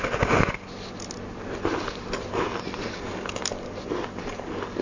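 A bite into a block of frozen ice, with a loud crackling crunch in the first moment. This is followed by quieter chewing of the ice, with scattered small crunches and clicks.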